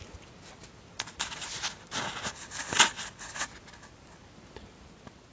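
Domestic rabbits gnawing at salt and a potato in a small glass dish: a couple of seconds of scratchy crunching and clicking in the middle, with faint scattered ticks around it.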